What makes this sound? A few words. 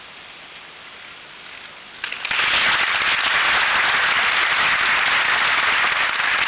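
applause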